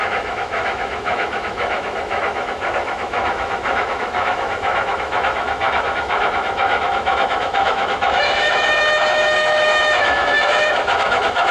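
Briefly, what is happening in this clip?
Small tank steam locomotive working a train of coaches, chuffing and growing louder as it approaches.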